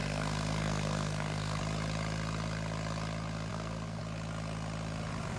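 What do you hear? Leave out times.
Mahindra 275 DI XP Plus tractor's three-cylinder diesel engine running steadily as the tractor drives through mud and tall grass. Its pitch shifts a few times.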